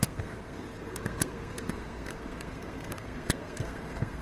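Computer mouse clicking: a handful of sharp, irregularly spaced clicks, the loudest right at the start, over a faint steady hum.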